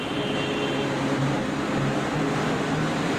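Meat stewing in a large steaming pot, giving a steady hiss.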